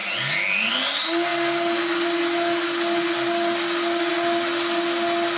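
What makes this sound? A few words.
CNC spindle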